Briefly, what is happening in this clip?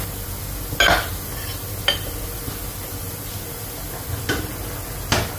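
Metal ladle clinking against a ceramic bowl as a rice ball and broth are served into it: four short clinks.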